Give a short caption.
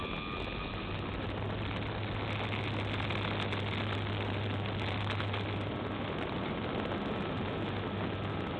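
Electric motor and propeller of a radio-controlled SIG Riser model plane at full power, heard from a camera on the plane during takeoff and climb.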